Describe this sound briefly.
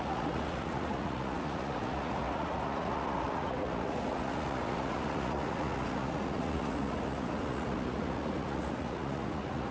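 Hong Kong double-decker tram in motion, heard from on board: the steady running noise of its wheels on the street rails and its motor.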